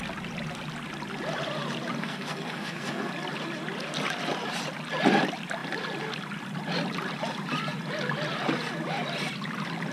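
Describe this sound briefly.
Traxxas TRX-4 RC crawler driving through a shallow rocky creek over running water, with splashing and scattered knocks from the truck on the rocks.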